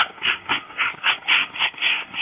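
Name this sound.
whiteboard eraser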